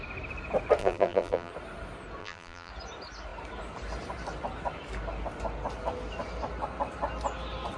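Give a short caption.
Domestic hens clucking.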